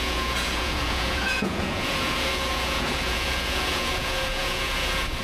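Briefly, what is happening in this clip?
Semi truck running: a steady low drone with a couple of steady tones over it.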